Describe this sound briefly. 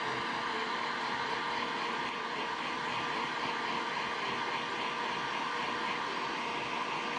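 Handheld electric heat gun running steadily, a constant rush of hot air blown onto a plastic eyeglass temple arm to soften it for bending.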